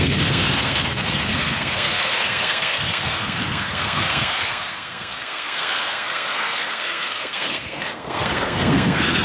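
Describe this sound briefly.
Skis hissing and scraping over wind-rippled snow on a fast downhill run, mixed with wind rushing over the microphone.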